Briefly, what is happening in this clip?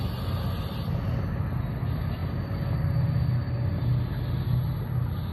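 Low, steady rumble of a departing MARC commuter train.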